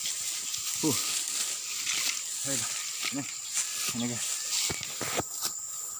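A man's short breathy grunts and exclamations as he scrambles up a steep slope, over a steady high-pitched insect drone from the surrounding forest.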